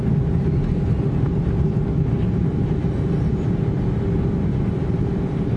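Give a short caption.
Airbus A320 heard from inside the passenger cabin while taxiing: a steady engine hum and rumble with two steady tones running through it.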